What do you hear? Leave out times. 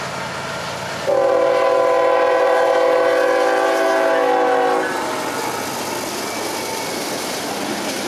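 Diesel freight locomotive air horns sounding several blasts, each a chord of several notes at once.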